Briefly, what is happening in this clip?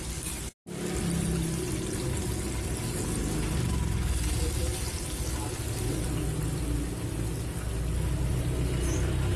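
Battered chicken pieces deep-frying in hot oil: a steady sizzling and bubbling, with louder low rumbling now and then.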